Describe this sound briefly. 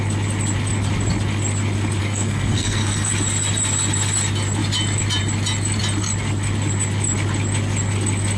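Ruston Proctor portable steam engine running steadily, driving a cast-iron bandsaw through a long flat belt.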